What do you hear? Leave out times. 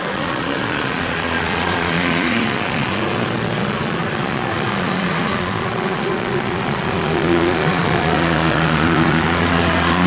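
A steady mechanical hum under a rush of noise, with a few low held tones that shift now and then.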